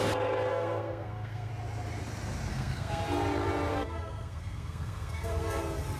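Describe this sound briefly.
Diesel locomotives passing close by, their engines droning low under repeated blasts of multi-note air horns, with wheel clatter on the rails. The sound changes abruptly several times as it jumps from one passing train to another.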